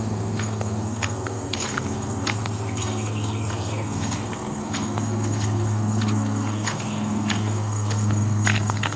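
Steady high-pitched trilling of crickets, with a low hum beneath and irregular light clicks and taps.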